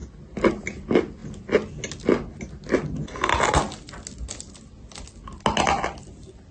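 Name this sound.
chalk chewing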